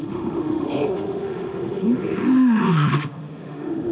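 Lions snarling and growling in a fight, low rasping calls that rise and fall in pitch. The loudest is a long falling growl about one and a half to two and a half seconds in, and another begins near the end.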